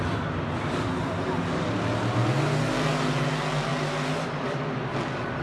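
A vehicle engine running and revving, its pitch rising about two seconds in and again near the end.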